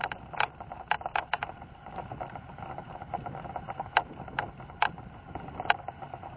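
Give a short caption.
A bike rolling along a street.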